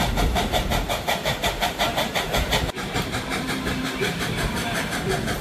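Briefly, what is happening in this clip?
A 1938 Baldwin steam locomotive pulling an open-car excursion train, heard from the passenger cars: a rapid, even beat over a steady rumble of the moving train.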